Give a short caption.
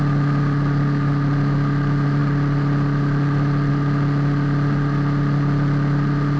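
Kawasaki ER-6F's parallel-twin engine running at steady revs while the motorcycle is ridden, a constant drone that holds one pitch throughout.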